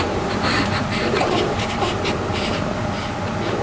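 Soft, scratchy rustling of a cotton baby blanket in short bursts as a newborn moves under it, with a sharper rustle right at the start.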